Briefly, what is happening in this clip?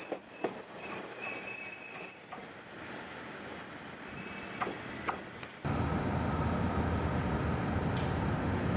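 Electric commuter train running on the rails with a steady rumble and clatter.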